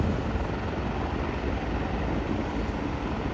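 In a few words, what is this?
turboprop aircraft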